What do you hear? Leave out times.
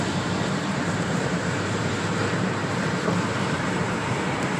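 Heavy rain on a moving car and its tyres on the flooded highway, a steady hiss heard from inside the cabin.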